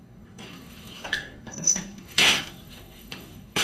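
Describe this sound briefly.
Scattered clicks and light knocks of small objects being handled, a few at a time.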